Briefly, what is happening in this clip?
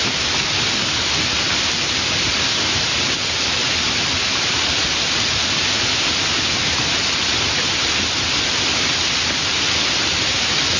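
A steady, even hiss with no other sound, brightest in the upper register.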